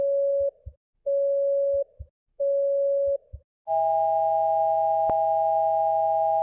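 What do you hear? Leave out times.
Telephone line tones: three evenly spaced beeps at one pitch.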